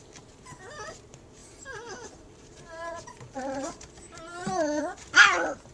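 Puppies yapping and whining at a cat: short calls that bend in pitch come about once a second and grow louder, ending in the loudest, harshest bark about five and a half seconds in.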